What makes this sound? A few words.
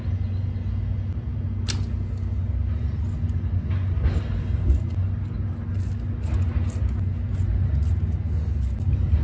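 hand tool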